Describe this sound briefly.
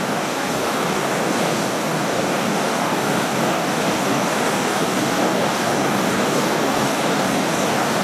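Waterfall rushing steadily: an even hiss of falling water with no rhythm or break.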